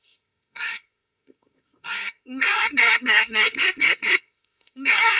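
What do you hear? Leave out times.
Loud mallard-style duck quacks: a couple of single quacks.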